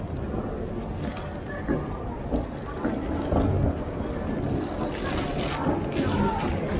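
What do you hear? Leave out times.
Busy pedestrian street ambience: indistinct chatter of passers-by over a low steady rumble, with scattered footsteps and small knocks on the paving.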